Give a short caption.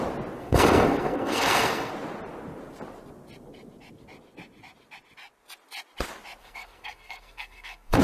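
Fireworks going off.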